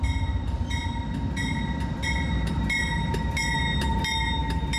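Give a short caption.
Amtrak GE P42DC diesel locomotive drawing a passenger train into a station.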